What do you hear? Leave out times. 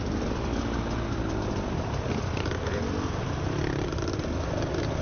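Several enduro dirt-bike engines running at close range, among them the rider's own KTM 250 EXC two-stroke, with revs rising and falling as throttles are blipped at walking pace.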